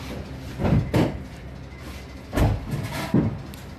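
A handful of irregular knocks and clunks, a few of them sharp, over a faint low background hum. There is no steady engine note yet.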